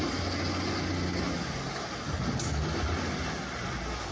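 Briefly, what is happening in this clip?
Engine of an off-road 4x4 running steadily.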